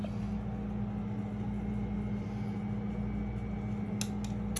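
A steady low machine hum, with a few short faint clicks about four seconds in.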